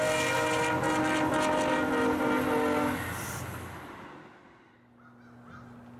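Air horn of a VIA Rail F40PH diesel locomotive blowing a chord of several steady tones as it nears a level crossing, cutting off about three seconds in. After that the sound fades down to faint.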